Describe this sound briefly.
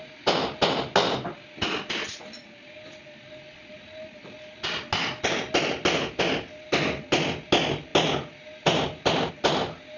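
Hammer blows breaking up a concrete floor slab, a sharp crack with each strike.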